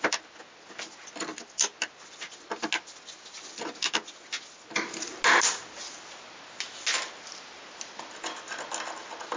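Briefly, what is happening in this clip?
A small screwdriver scraping and picking packed dirt out of a die-cast model car body: irregular sharp clicks of metal on metal, with short stretches of gritty scraping.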